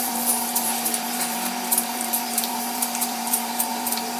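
Peeler scraping the skin off a raw yam in short strokes, heard as faint quick clicks that come faster near the end, over a steady hum.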